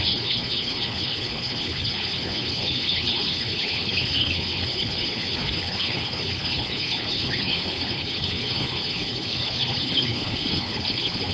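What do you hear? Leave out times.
Evening insect chorus: a steady high-pitched trill with many quick chirps over it, continuing without a break.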